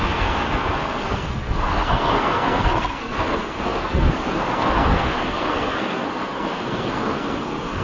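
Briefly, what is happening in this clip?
Wind rushing over the microphone: a dense hiss with low buffeting, swelling and easing in uneven gusts.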